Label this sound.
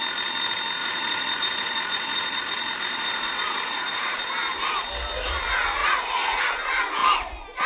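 school bell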